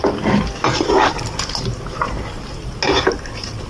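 Wooden spoon stirring chunks of matoke, beef and tomatoes in a stainless steel pot, with irregular knocks and scrapes of the spoon and food against the pot.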